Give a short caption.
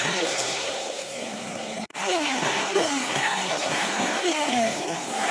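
Chainsaw cutting wood, its engine revving up and down over and over as the chain bites and eases off.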